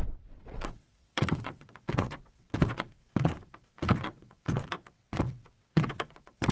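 A run of about nine dull thumps at an even pace, roughly three every two seconds, each dying away quickly.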